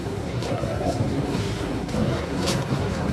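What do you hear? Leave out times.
Open-air street ambience on a pedestrian path: faint voices of passers-by over a steady low rumble.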